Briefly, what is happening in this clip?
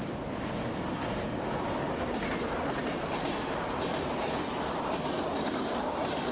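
Indian Railways express train of LHB coaches passing close at high speed: a steady loud rush of wheels and air, with a rapid clickety-clack of wheels over the rail joints.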